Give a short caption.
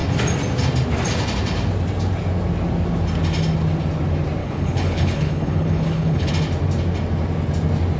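Interior sound of a moving city bus.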